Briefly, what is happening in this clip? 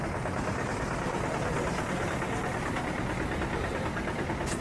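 Street traffic.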